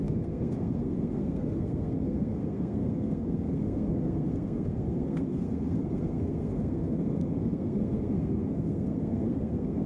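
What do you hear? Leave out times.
Cabin noise inside an Airbus A320 on the runway: a steady low rumble of the jet engines and the airframe rolling, with no change in level.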